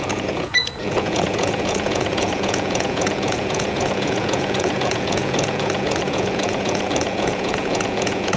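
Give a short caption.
Electric sewing machine running steadily and stitching through layers of woven cotton fabric strips, a fast even chatter of needle strokes.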